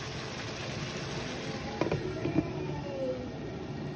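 Glass lid set down on a metal frying pan about two seconds in: two clinks with a short ringing after them. Under it runs a steady hiss from the stove and the simmering pan.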